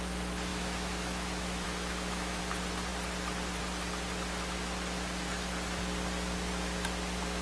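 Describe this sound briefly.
Steady hiss with an electrical hum, and a few faint, scattered clicks of a small screwdriver fitting screws into a laptop's board.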